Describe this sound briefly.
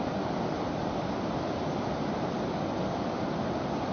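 Steady rushing of white-water river rapids and Naena Falls upstream: a dense, even noise of falling and tumbling water.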